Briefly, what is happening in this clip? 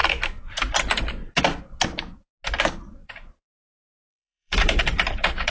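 Typing on a computer keyboard: several quick runs of key clicks with short silent pauses between them.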